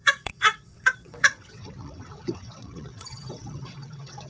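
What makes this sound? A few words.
cackling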